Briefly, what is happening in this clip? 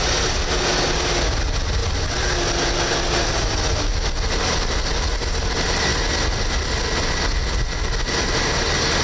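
Jeep Wrangler TJ engine being cold-started in about five degrees Fahrenheit.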